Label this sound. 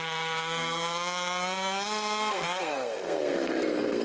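chainsaw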